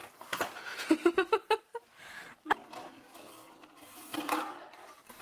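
Rigid plastic cupcake-carrier tiers and their clear plastic cup inserts being handled, clattering and clicking against each other. A quick run of clatter comes about half a second in, and a single sharp click follows nearly two and a half seconds in.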